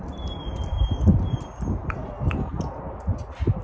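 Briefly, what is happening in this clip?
A puppy chewing a small scrap it has picked up, with faint, irregular clicks and knocks of its jaws.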